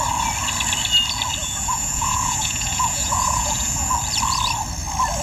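A steady series of short, repeated animal calls, about two to three a second, with fainter high chirps over steady outdoor background noise.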